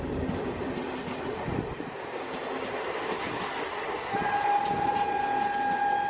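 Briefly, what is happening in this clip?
Brindavan Express passenger coaches rolling past close by, their wheels running over the rails with a continuous rumble.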